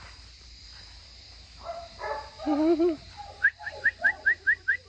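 Doberman puppies whining and yipping, eager for their food. About one and a half seconds in come wavering whines, followed by a quick run of six short, high, rising yips, about four a second.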